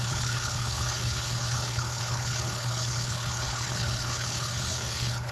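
Motor-driven sanding drum grinding down a copper rivet head that spins in a cordless drill: a steady motor hum under a hiss of abrasive on metal. The hiss cuts off suddenly near the end as the rivet comes off the drum, leaving the motor running.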